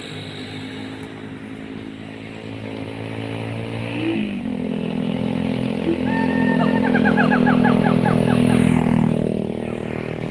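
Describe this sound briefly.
Siamang gibbons calling.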